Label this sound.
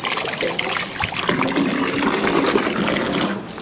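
hose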